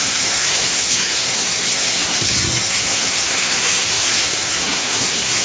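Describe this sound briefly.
Heavy rain and strong wind of a nor'wester thunderstorm, a steady loud hiss.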